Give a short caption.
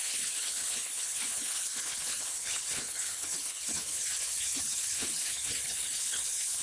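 Raw pork chunks sizzling in hot oil with sautéed garlic and onion in a stainless steel pot, a steady hiss, with a few light clicks of a spatula moving the meat.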